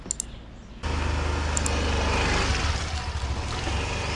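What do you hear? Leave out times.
Yamaha Grand Filano scooter being ridden on the road: steady engine and road noise with a low rumble.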